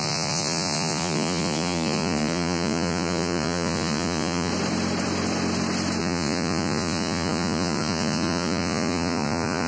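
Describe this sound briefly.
Tractor-driven multicrop thresher running: the tractor's diesel engine hums steadily under load while the thresher's drum and blower whir with a constant rushing hiss.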